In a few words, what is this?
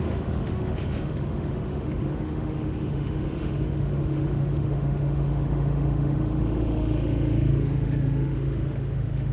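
vehicle engine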